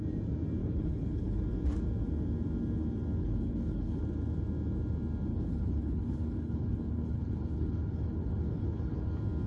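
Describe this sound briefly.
Jet engine noise heard inside the cabin of a Boeing 737-800 climbing out after takeoff. The CFM56 engines run loud and steady, a deep drone topped by several steady whining tones.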